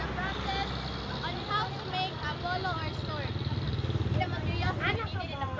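Indistinct voices talking over the low, steady rumble of a vehicle engine on the road.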